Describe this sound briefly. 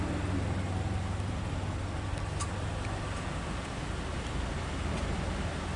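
Car engines idling in a queue of traffic: a steady low rumble.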